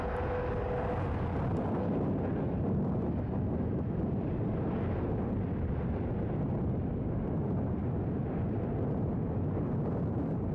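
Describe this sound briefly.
Jet airliner's engines: a loud rushing noise.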